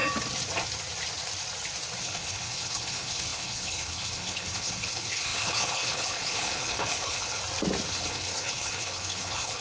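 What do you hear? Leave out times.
Anchovy fritters (tortang dilis) sizzling as they fry in oil in a pan, a steady hiss.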